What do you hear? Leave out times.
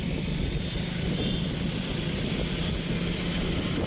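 Motorcycle engine running steadily while riding along a road, with road noise.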